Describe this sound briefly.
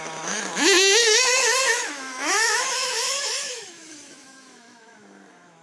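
Two-stroke nitro glow engine of a 1/8-scale RC buggy (CRE Novarossi 528 in a Hyper 9), revving hard to a high whine and dropping back to idle again and again as the buggy is driven.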